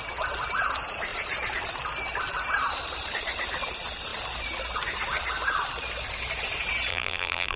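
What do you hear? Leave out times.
Nature ambience recording.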